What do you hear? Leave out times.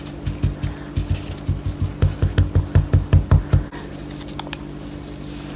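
Plastic bottle of white school glue squeezed over and over onto paper on a table.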